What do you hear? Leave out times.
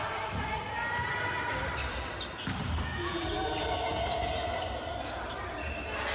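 Volleyballs being struck and bouncing on a wooden gym floor, with a few sharp smacks.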